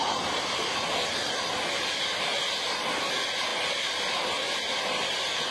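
LNER Azuma (Class 800/801) high-speed train passing the platform, a loud, steady rush of wheels on rail and air as its carriages go by.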